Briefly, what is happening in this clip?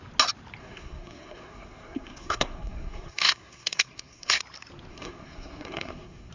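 Hands and utensils at a metal camping pot: a scatter of sharp clicks and knocks.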